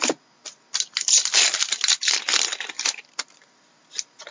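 Crinkling and crackling of a trading-card pack wrapper and cards being handled, with a short burst about a quarter-second in and a dense stretch of crinkling from about one to three seconds in.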